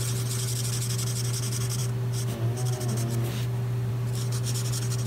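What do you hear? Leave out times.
Felt-tip marker nib (L'emouchet twin marker) rubbing over paper in short back-and-forth strokes as an area is filled in, over a steady low hum.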